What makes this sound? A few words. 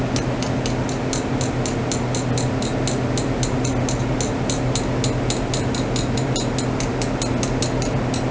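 ultrasonic probe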